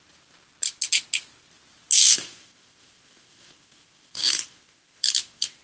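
A nylon zip tie being pulled tight through its ratchet lock in short zipping pulls: a quick run of three or four about a second in, a longer one at about two seconds, and a few more short pulls near the end.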